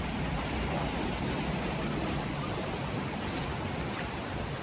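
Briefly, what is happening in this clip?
Rain falling in a night storm: a steady hiss with a few faint ticks of drops striking surfaces.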